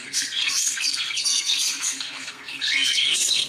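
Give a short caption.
Budgerigars in a nest box calling: a fast, steady run of high-pitched repeated chirps, typical of chicks begging while being fed, with short rising squawks mixed in and a steady low hum underneath.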